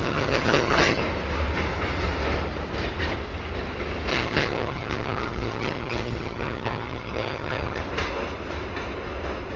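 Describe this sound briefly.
Freight train wagons rolling past close by, wheels clattering over the rail joints with an occasional brief squeal.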